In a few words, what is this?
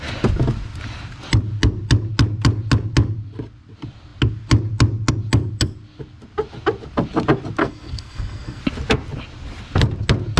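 hammer and chisel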